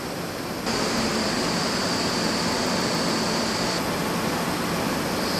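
Steady hissing machine noise from a factory engine test stand, where a BMW N62 V8 is being turned at about 850 rpm. It gets louder and brighter a little over half a second in.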